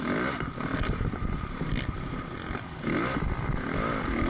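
Dirt bike engine revving up in three short rising bursts and dropping back between them, with scattered sharp knocks from the bike over the rough motocross track.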